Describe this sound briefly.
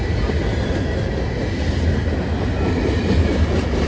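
Freight cars of a Norfolk Southern manifest train rolling past, steel wheels running on the rails.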